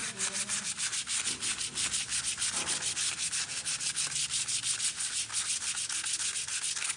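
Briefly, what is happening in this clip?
Sandpaper rubbed by hand over a dried, raised texture-plaster relief on a wall, in rapid back-and-forth strokes. After a few light scrapes, the sanding runs in three long bouts.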